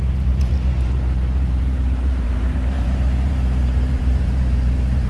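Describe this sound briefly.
Lamborghini Urus's twin-turbo V8 idling steadily with a low, even rumble.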